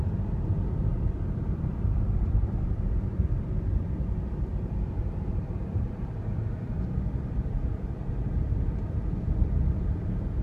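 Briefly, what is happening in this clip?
Car driving slowly along a paved street, heard from inside: a steady low rumble of engine and tyres on the road.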